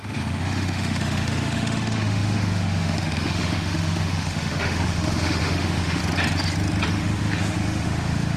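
Crawler excavator's diesel engine running at a steady pitch.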